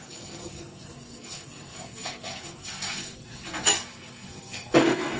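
Kitchenware clinking and knocking lightly, with one sharp ringing clink about four seconds in. A brief, louder sound starts suddenly about a second later.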